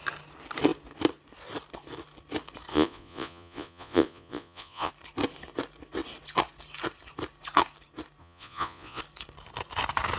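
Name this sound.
ice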